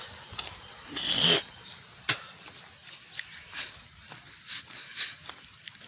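Steady high-pitched insect chorus. About one and a half seconds in, a short swell of rushing noise rises and cuts off, followed by a single sharp tap.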